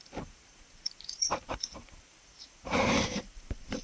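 Handling noise from a metal fountain pen turned in the fingers close to the microphone: a scatter of light clicks and taps, then a louder half-second of rubbing noise about three seconds in.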